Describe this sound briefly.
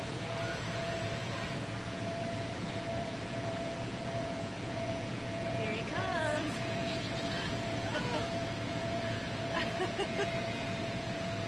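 Steady drone of electric air blowers keeping inflatables up, with a low hum and a constant thin whine throughout, under the distant voices of children at an indoor inflatable play centre.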